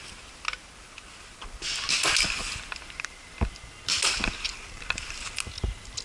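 Rustling and knocking of a paintball player's gear and body moving behind wooden bunkers, with scattered sharp pops and two noisy rustling bursts about two and four seconds in.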